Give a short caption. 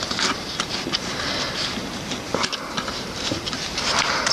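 Hands untwisting fuzzy pipe cleaners and handling a small loudspeaker on a thin clear plastic container lid: faint rustling and scratching with a few light clicks.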